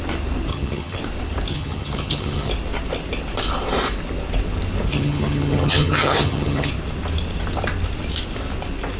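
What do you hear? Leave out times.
Close-miked chewing and wet mouth smacks of a person eating saucy chicken masala curry, with short clicks scattered throughout.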